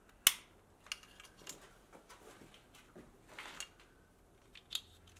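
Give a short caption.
Plastic wiring connectors and wires handled by hand: scattered light clicks and rustles.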